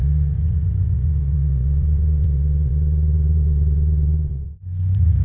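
Car engine idling steadily as the car creeps forward, the soft Swiss rolls squashing under the tyre with little sound of their own. Near the end, after a brief drop-out, a crackling crunch begins.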